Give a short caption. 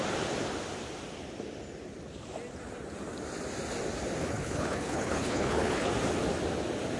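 Ocean surf breaking on a sandy beach: a continuous rushing wash of waves that swells and eases as each wave breaks and draws back.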